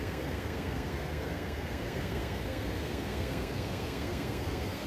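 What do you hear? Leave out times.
Water running steadily over a small spillway between fish-farm tanks: a constant, even rush.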